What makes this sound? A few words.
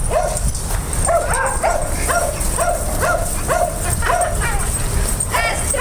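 dog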